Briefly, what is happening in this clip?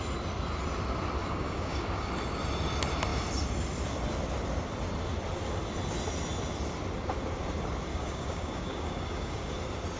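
Freight cars of a CSX mixed freight rolling steadily past: a continuous rumble of steel wheels on rail.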